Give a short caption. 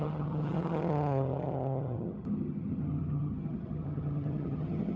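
A car engine revving and accelerating hard.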